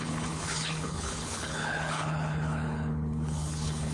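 A steady low hum of a few tones, with faint rustling and movement noise.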